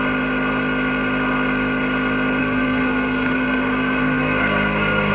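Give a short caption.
CNC milling machine cutting an aluminium block under flood coolant: a steady whine from the spindle and stepper-driven axes, its tones shifting in pitch a few times as the toolpath changes direction.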